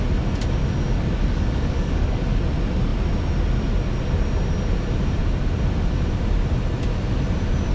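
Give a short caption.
Steady flight-deck noise of an Airbus A320: an even rush of air over a low hum, with a faint steady high whine and a few faint ticks.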